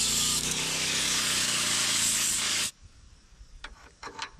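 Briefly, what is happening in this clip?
Bolts being tightened on steel strut-channel brackets on a bulldozer.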